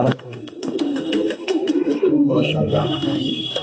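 Domestic pigeons cooing, mixed with a brief word of speech at the start and voices in the background.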